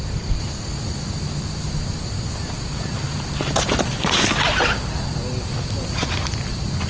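Footsteps and scuffs of a disc golfer's run-up on a paved tee pad, a quick cluster about three and a half to four and a half seconds in, with the disc thrown. Insects trill steadily and high-pitched throughout.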